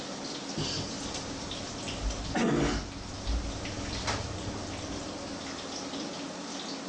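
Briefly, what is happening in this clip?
Patties frying in oil in two pans, a steady sizzle with small crackles.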